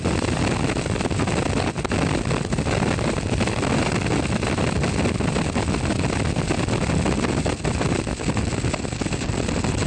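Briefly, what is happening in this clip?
Caterham Roadsport race car's 1.6-litre Ford Sigma four-cylinder engine running hard at racing speed, heard from an onboard camera with wind rushing over the microphone.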